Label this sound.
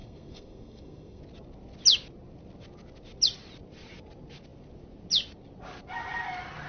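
songbird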